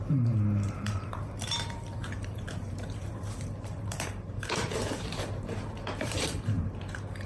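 Scattered small clicks and crunches of a pet monkey handling and chewing dried banana, the sharpest about two-thirds of the way through. About half a second in there is a short low voice sound, falling in pitch.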